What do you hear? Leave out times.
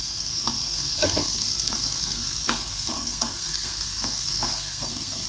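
Chopped onion, capsicum and sweet corn sizzling in oil in a frying pan while a spatula scrapes and knocks against the pan in irregular strokes as the vegetables are stirred.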